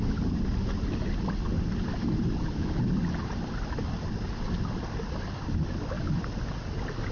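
Night-time thunderstorm ambience over a river: a low, uneven rumble with small scattered clicks, and a faint high chirp repeating about every three seconds.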